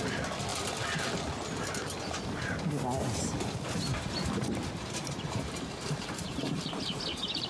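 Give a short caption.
Zwartbles sheep and lambs jostling and eating at a feed trough: a steady run of small knocks, shuffles and rustles from hooves, wool and the trough, with small birds chirping in the background.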